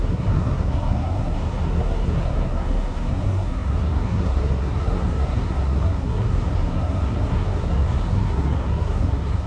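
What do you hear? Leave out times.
Motorcycle engine running at low speed as the bike creeps forward, a steady deep rumble.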